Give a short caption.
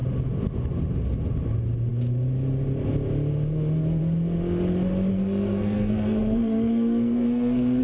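Honda Civic Type R EP3's K20 four-cylinder engine heard from inside the cabin under hard track driving.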